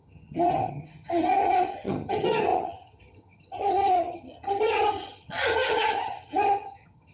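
A young child laughing in a string of short high-pitched bursts, about seven of them.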